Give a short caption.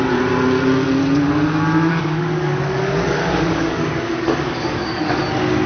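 Race car engines at high revs, their pitch sweeping up and down as cars accelerate and pass.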